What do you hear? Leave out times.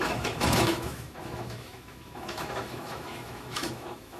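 VCR loading a VHS cassette: a run of mechanical clicks and clunks as the mechanism takes the tape in.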